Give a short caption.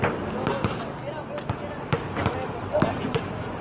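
Basketballs bouncing on an outdoor court: many sharp, irregular thuds, some overlapping, with indistinct voices of people around.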